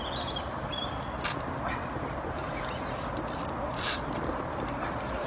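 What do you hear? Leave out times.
Spinning reel clicking in short, irregular bursts while a hooked fish pulls against the bent rod, over a steady low hiss.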